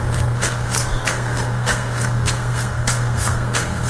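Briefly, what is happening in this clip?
A deck of reading cards being shuffled by hand.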